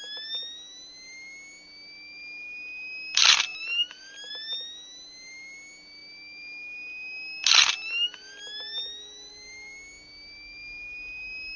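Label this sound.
camera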